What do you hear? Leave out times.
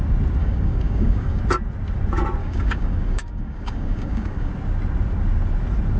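Car driving slowly, heard from inside the cabin.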